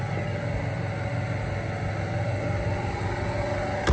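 An engine running steadily with a low hum. Near the end comes one loud, sharp knock.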